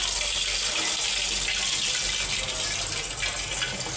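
Hot oil sizzling in a pan around frying wheat-flour gulab jamun balls as they are worked with a ladle. The sizzle is a steady hiss that eases off a little near the end.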